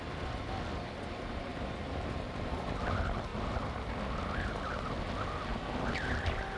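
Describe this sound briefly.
Pickup truck driving along a mountain road: a steady engine and road-noise rumble heard from the cab.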